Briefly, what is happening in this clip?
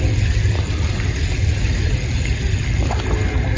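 Spinning reel being cranked in a steady whirr over a low wind rumble on the microphone.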